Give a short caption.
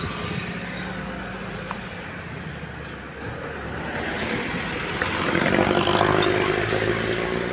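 Road traffic: engines running with a steady low drone as a bus, a car and a motorcycle come up the road.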